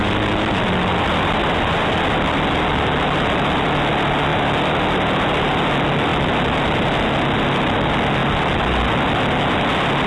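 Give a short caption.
Onboard sound of a racing kart's four-stroke World Formula engine at racing revs, very loud and close, with its pitch rising and falling as it accelerates and lifts through the corners.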